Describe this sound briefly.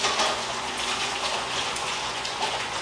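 Pasta water pouring from a pot through a stainless-steel mesh colander into a bowl below as the pasta is drained, a steady splashing gush with a few light knocks.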